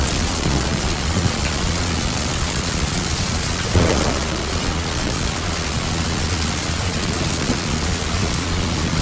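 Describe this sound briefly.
Thunder rumbling over heavy rain.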